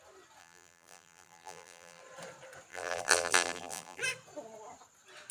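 A loud animal call of about a second, halfway through, followed by a shorter one; fainter animal calls come before it.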